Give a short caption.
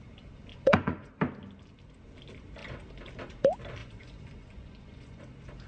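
Thick rosé pasta sauce bubbling in a frying pan.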